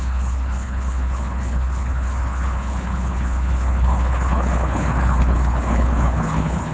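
Dust-collection shop vacuum running steadily with a low hum and a whooshing rush, while the random orbital sander sits idle. Insects chirp with an even pulse in the background.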